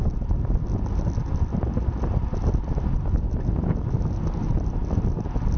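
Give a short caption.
Steady wind rushing over the microphone of a camera mounted on a road bike going about 30 mph downhill.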